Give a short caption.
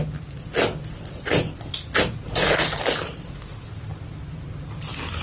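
Glossy slime mixed with foam beads being squeezed, stretched and folded by hand: dense sticky crackling and popping clicks, broken by a few brief quieter pauses.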